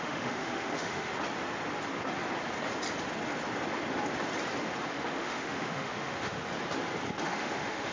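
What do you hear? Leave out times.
Class 31 diesel locomotive D5580 running along the line, seen from alongside the locomotive.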